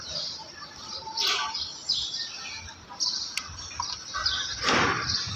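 Small birds chirping on and off, with brief rustles and clicks from a pressure-washer spray lance and foam cannon being handled and fitted together.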